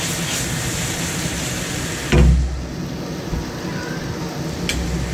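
Prawns sizzling in a frying pan as it is shaken over a gas burner, then the pan set down on the stove grate with a loud knock about two seconds in. After that the sizzle is quieter, with a light click near the end.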